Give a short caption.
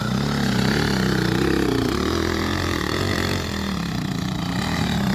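Dirt bike engines revving up and down as they ride, the pitch rising and falling with the throttle.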